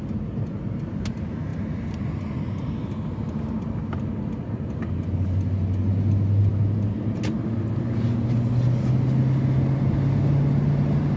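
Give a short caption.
A car driving, heard from inside the cabin: engine and tyre noise as the car pulls away and speeds up onto the highway.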